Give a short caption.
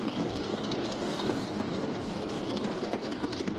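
BR Class 33 diesel-electric locomotive's Sulzer eight-cylinder engine running steadily as the locomotive moves along the line, mixed with wheel-on-rail noise, heard from an open cab window.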